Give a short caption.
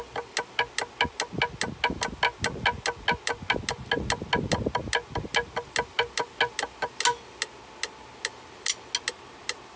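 Metronome clicking at a steady tempo.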